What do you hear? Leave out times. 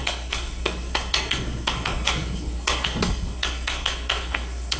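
Chalk writing on a chalkboard.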